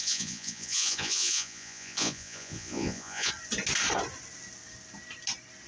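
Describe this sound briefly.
Oven door and a foil-lined baking pan being handled as the pan is pulled from the oven: scattered clicks, knocks and clatters.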